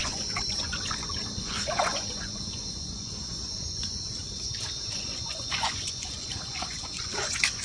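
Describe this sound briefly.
Water trickling and splashing as a wet cast net is gathered and handled in a river, in irregular small splashes. A steady high-pitched insect chorus sounds behind it.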